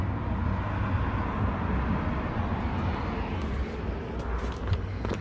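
Road traffic noise: a steady rush and low rumble of vehicles on the road, easing slightly towards the end, with a few short clicks in the second half.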